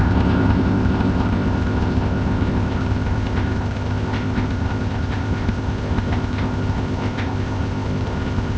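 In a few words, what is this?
washing machine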